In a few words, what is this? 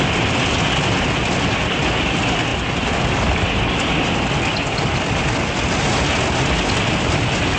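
rain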